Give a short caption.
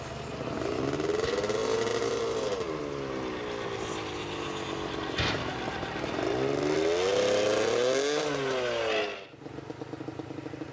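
Electric motors and geartrains of RC scale crawler trucks whining steadily as they creep over sand and dirt, with small clicks and scrapes from the tyres.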